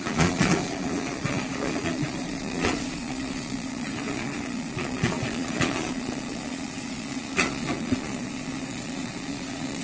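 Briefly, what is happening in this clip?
A 20-ton-class tracked excavator's diesel engine running at a steady pitch. Irregular sharp knocks and clanks sound over it, with several louder ones scattered through.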